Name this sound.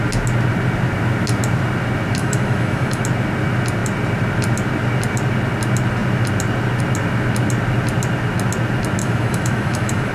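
clicking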